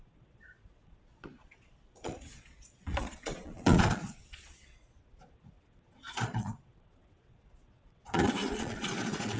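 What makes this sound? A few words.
kittens playing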